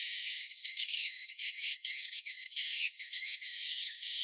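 A recorded swiftlet call sound (suara panggil), the lure call played from speakers on swiftlet houses to draw edible-nest swiftlets: a repeating string of high chirping calls, each holding a thin whistle-like tone, with a run of shorter, sharper chirps about the middle.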